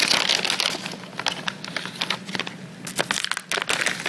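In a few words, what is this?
plastic packaging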